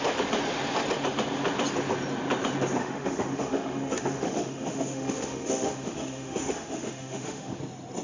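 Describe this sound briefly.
Ohmi Railway 800-series electric train passing.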